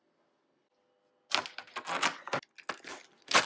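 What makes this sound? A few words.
plastic wrap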